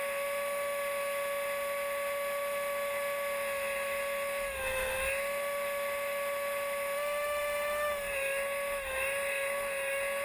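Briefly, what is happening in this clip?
Align T-Rex 500E electric RC helicopter heard from a camera on its own frame: the steady whine of its brushless motor, gears and rotor.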